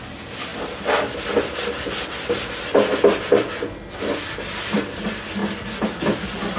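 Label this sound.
scrubbing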